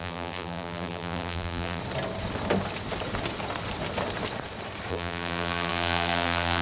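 Rain and hail falling, heard as a steady patter with many small sharp taps of impacts. A louder rushing hiss swells about five and a half seconds in and eases off near the end.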